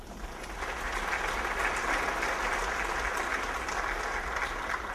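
A church congregation applauding: many hands clapping together. The clapping builds over the first second or two, then holds steady.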